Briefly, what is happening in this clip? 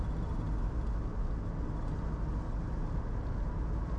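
Road noise inside a moving car: a steady low rumble of tyres and engine at cruising speed.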